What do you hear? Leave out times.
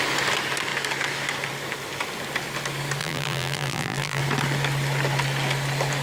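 HO-scale model freight train running past: a steady motor hum with a rapid, uneven clicking of the wheels over the track joints.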